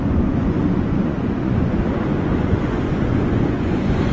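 Surf washing against shoreline rocks, with wind rumbling on the microphone; a wave hisses in a little louder near the end.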